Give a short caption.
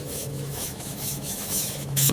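Long carbon fishing pole rubbing and scraping as it is handled while a hooked roach is played: a run of quick, irregular rasping strokes.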